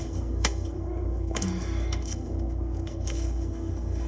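A few sharp clicks and taps from a plastic spice bottle being handled and opened, over a steady low hum.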